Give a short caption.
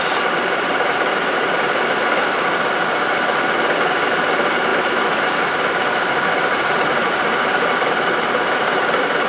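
A metal lathe running, with a twist drill in the tailstock chuck boring into the spinning workpiece.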